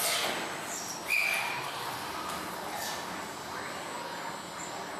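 Five-axis CNC machine milling a foam block: a steady machine noise from the cutting spindle and moving axes, with a few sweeping rises and falls in pitch and a short high squeak about a second in.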